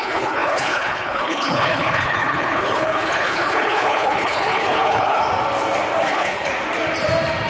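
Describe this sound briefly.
Basketball being dribbled on a gym floor during play, with players' voices calling out across the hall.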